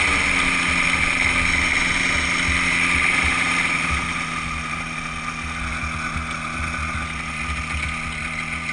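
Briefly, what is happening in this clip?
Weight-shift microlight trike's engine and propeller running while it taxis, the engine speed rising and falling several times.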